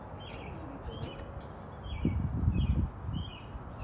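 Small birds chirping repeatedly, short high chirps about twice a second, with a brief low rumble around the middle.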